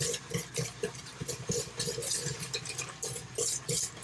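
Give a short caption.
A utensil stirring applesauce and sugar in a metal mixing bowl, scraping and clinking against the sides as the brown sugar is broken up. The clinks are irregular, with a few louder scrapes along the way.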